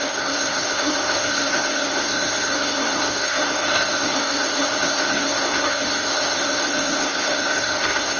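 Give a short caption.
Drilling machine spindle running steadily as a 1/8 inch bit cuts a hole through a brass blank: a steady motor whine made of several tones over a hiss, with a few faint short squeaks.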